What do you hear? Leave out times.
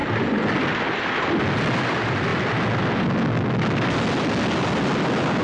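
Explosions from a bombing run, heard as a loud, continuous rumble in which no single blast stands out. This is the dubbed sound track of a wartime newsreel.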